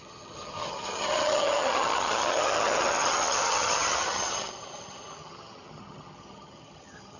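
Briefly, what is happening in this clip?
Electric ducted-fan RC jets making a pass.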